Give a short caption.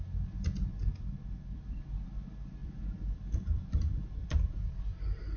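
Computer keyboard keys pressed one at a time, about ten separate clicks at irregular gaps, some in quick pairs, while a word is typed, deleted and retyped, over a faint low hum.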